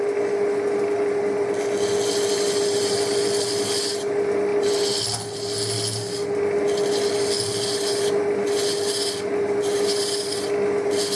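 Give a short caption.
Wood lathe running with a steady hum while a turning gouge cuts the spinning wooden blank, the hiss of the cut coming and going with each pass of the tool. In the last part the cutting turns into a steadier, finer scraping hiss as a flat scraping tool throws fine dust.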